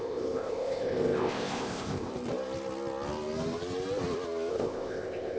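Wolf GB08 Thunder sport-prototype race car accelerating hard at high revs, the engine note climbing and then dropping sharply at each quick gear change, several times over.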